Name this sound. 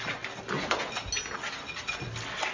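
pig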